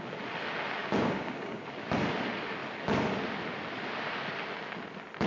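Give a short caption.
Aerial firework shells bursting in quick succession, each a sharp bang with a long echoing rumble.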